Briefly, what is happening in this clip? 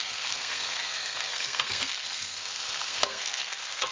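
Eggplant wedges frying and sizzling in oil and spice paste in a stainless steel wok, with the scrapes and clacks of stirring.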